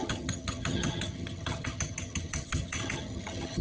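Rapid light tapping as paint is dabbed onto a prop sign to age it, about five even taps a second, stopping shortly before the end.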